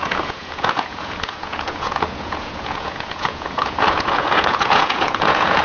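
Plastic postal mailer crackling and crinkling as it is slit open with a folding knife and pulled apart by hand: a run of small clicks and rustles that gets busier about halfway through.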